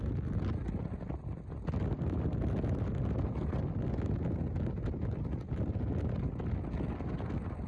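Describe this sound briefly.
Wind rushing over the microphone of a phone filming from a moving vehicle at highway speed, over a steady low rumble of road noise.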